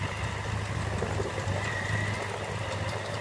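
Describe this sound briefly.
Heavy diesel engines of a Caterpillar excavator and a dump truck running at a worksite, a steady low rumble.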